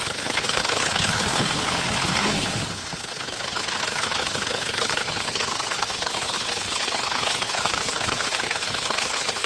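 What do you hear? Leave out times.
Isuzu Panther's four-cylinder diesel engine idling steadily, fully warm after half an hour's running.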